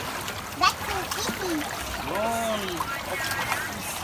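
Shallow stream water running and splashing around people wading in it, with two sharp knocks in the first second and voices in the background.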